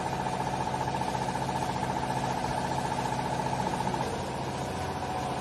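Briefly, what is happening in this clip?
Hydraulic power unit of a vertical used-clothes baler, an electric motor and pump, running with a steady drone.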